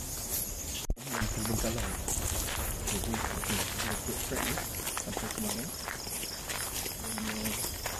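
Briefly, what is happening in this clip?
Footsteps pushing through tall grass and undergrowth, one step after another in a steady walking rhythm. A thin, steady, high insect tone runs underneath.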